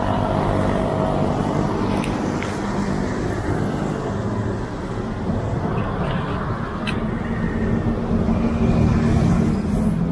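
Steady city road traffic: a constant wash of passing vehicle engines and tyres, with an engine hum growing louder near the end.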